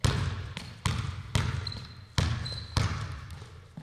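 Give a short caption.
Basketball being dribbled on a hardwood gym floor: about seven hard, irregularly spaced bounces, each ringing on in the echo of the large gym.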